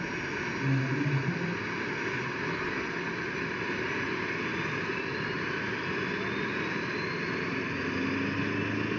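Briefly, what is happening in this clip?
Jakadowski Pro X model gas turbine of a large scale EC-145 helicopter starting up.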